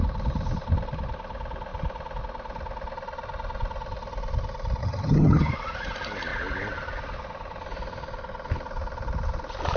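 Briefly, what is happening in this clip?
Low rumble and knocks of wind and clothing rubbing against a body-worn camera's microphone.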